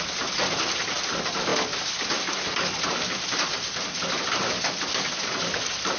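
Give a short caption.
Steady rain on a corrugated tin roof: an even hiss broken by many sharp individual drop taps on the metal, with birds calling in the background.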